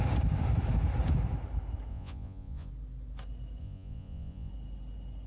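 Heater blower fan of a 2008 Vauxhall Corsa D blowing air through the dash vents, a little noisy. The rush of air dies away about one and a half seconds in, leaving a faint hum. The fan-speed knob clicks four times. The blower motor is the one the mechanic diagnoses as faulty, its speed varying and bogging down on its own.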